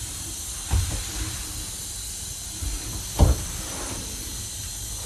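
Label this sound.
hiss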